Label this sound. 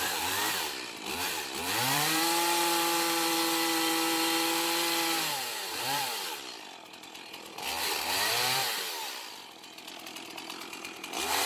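chainsaw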